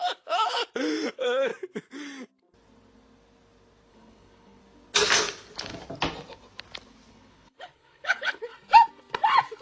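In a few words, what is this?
laughter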